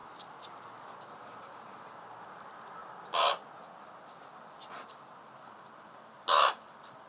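A young crow cawing twice, two short harsh calls about three seconds apart.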